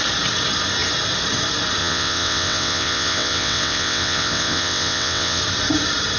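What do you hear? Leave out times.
Tap water running steadily into a stainless steel kitchen sink while hands are washed under it.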